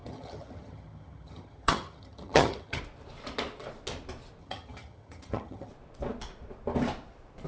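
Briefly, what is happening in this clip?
Plastic door sill plate of a GMC Sierra being pried up with a plastic trim removal tool: a run of irregular sharp clicks and snaps as its retaining clips pop free.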